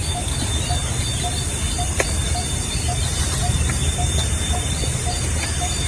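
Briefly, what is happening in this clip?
Outdoor ambience of insects.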